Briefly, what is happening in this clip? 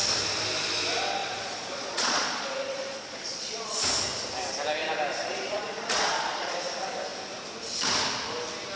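Repeated box-jump landings.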